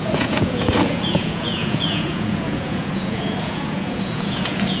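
Low room noise with faint high chirps from a small bird, two groups of three short falling notes, and a couple of light knocks near the start.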